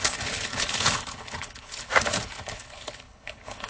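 Crinkling and rustling of bouquet wrapping and stems as the flowers are handled, densest in the first second, then scattered lighter rustles and clicks.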